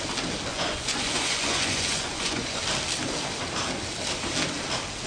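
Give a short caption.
Woollen mill machinery running.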